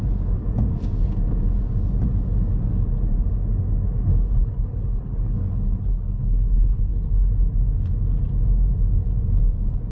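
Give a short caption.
Steady low rumble of a car driving at town speed, heard from inside the cabin: engine and tyre noise on the road, with a few faint ticks.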